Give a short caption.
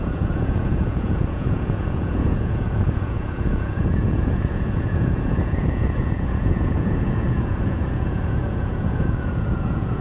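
Steady wind and road noise from a vehicle travelling along the road, with an engine whine rising and falling slowly in pitch.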